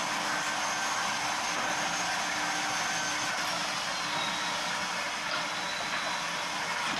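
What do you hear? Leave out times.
Sectional garage door closing: a steady mechanical run.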